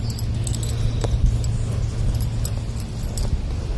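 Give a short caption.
Light metallic jingling and clicking from a dog's metal leash clip and collar over a steady low rumble.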